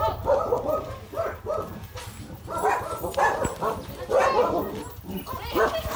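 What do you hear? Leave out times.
A dog barking over and over, in runs with short pauses between.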